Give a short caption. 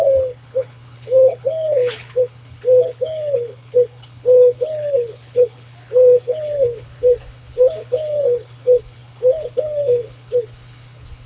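A dove cooing a repeated three-note phrase, a short note, a longer rising-and-falling note.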